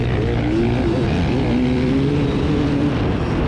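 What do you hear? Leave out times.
Suzuki RM250 two-stroke single-cylinder dirt bike engine revving up and down under hard riding, its pitch rising and falling again and again as the throttle is worked. Wind rushes over the helmet microphone underneath.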